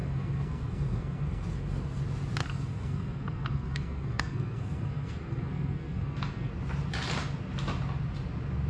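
Flour poured from a plastic bag into a dry frying pan: a few light clicks and a brief rustle about three-quarters through, over a steady low background hum.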